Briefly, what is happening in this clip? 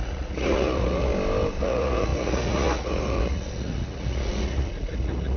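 Motorcycle engine running under way, heavily buffeted by wind on the microphone.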